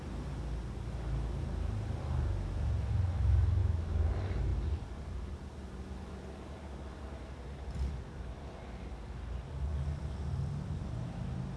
Soundscapes > Urban
Planes and helicopters above Philadelphia
This is a stereo recording taken from the back patio of my home in South Philadelphia on 9/4/25 a few hours before the first game of the Eagle's season vs. the Cowboys. Several planes and helicopters have been overhead all afternoon. Sounds like a warzone, or a party. You decide.
backyard, breeze, chaos, city, plane, war